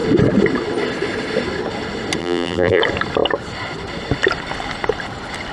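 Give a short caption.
A diver breathing through a scuba regulator underwater.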